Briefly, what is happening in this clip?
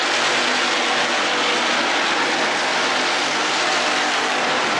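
A field of IMCA hobby stock race cars running at speed on a dirt oval, their engines blending into one loud, steady noise.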